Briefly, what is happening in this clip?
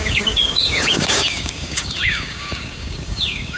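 Birds calling with many short, falling whistled notes over a low background rumble.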